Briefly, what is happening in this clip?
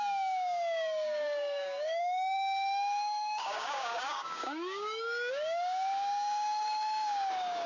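Fire truck siren wailing loudly.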